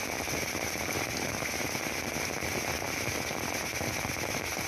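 Heavy rain falling steadily, a dense patter of many small drops.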